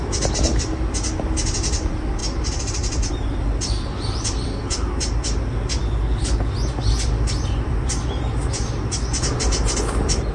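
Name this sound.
bird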